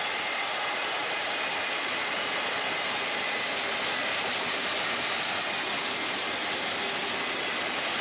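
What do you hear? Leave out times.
Double-stack intermodal freight cars rolling past close by, their wheels rumbling on the rails with a steady high-pitched squeal.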